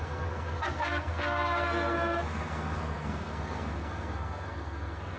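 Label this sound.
truck horn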